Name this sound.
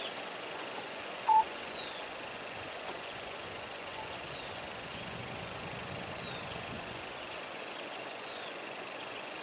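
outdoor ambience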